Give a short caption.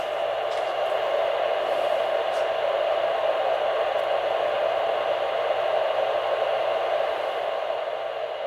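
Loud, steady hiss of static from the speaker of a Realistic FM cordless monitor receiver.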